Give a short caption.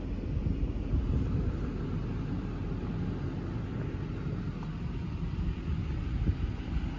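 Steady low rumble of an idling engine.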